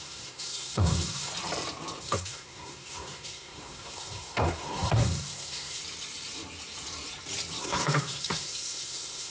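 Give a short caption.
Kitchen sink faucet running while dishes and a pan are washed under it, with knocks and clinks of crockery and metal.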